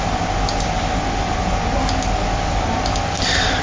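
A handful of faint computer mouse clicks, some in quick pairs, over a low steady hiss.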